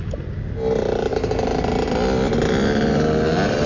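Quad ATV engines revving, one accelerating away across sand; the engine notes climb and waver from about a second in, with more than one engine heard.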